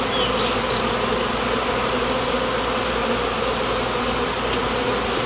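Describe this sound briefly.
Many honey bees buzzing: a dense, steady hum from the colony in the opened wall void and around the hive box.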